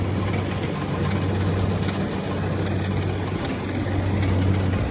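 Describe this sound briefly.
Kubota rice combine harvester running while it cuts rice: steady engine and harvesting machinery noise.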